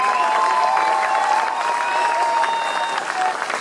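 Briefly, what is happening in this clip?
Audience applauding steadily after a concert, with voices calling out over the clapping.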